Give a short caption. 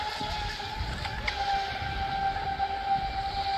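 Two Pro Boat Sonicwake radio-controlled boats running at speed, the high whine of their brushless electric motors holding a steady pitch with small dips, over a low rumble.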